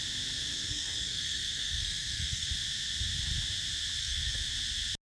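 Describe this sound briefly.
Steady high-pitched insect chorus drones without a break, with a low rumble underneath.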